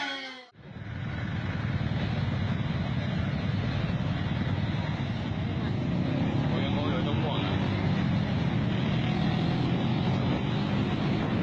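A brief voice cuts off abruptly about half a second in, then the steady running noise of a motor scooter under way takes over, heard from the rider's seat: engine and road rumble with air rushing past.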